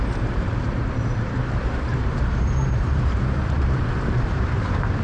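Steady city traffic noise, a low, even rumble of road vehicles.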